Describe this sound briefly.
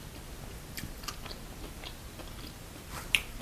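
Close-up crunching and chewing of crispy fried chicken wings.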